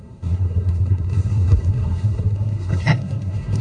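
A car driving in rain, heard from inside the cabin: a steady low rumble of engine and road with a hiss of rain on the windshield. It starts suddenly about half a second in.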